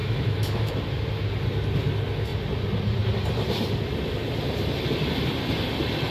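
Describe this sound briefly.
Passenger train running along the track, heard from inside the coach: a steady running noise of wheels on rail.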